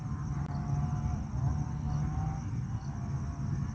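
Steady high-pitched drone of insects, with a low rumble of wind on the microphone.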